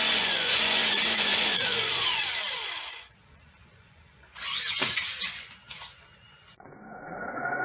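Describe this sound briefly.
Electric motor and gears of a hobby RC car spinning its wheels off the ground.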